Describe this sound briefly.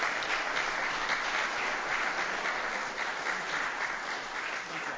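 A roomful of people applauding.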